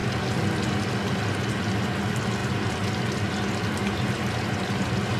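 Thick tomato-sauce chicken stew bubbling at a simmer in a pot, with faint small pops, over a steady low hum.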